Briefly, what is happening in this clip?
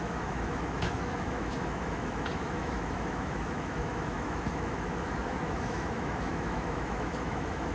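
Steady cabin noise of an Airbus A320neo in flight, the hum of the engines and rush of airflow heard inside the cabin, with a few faint clicks.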